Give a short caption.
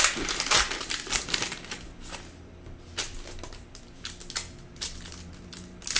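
Foil trading-card pack wrappers crinkling as Donruss Optic baseball packs are slit open and emptied one after another.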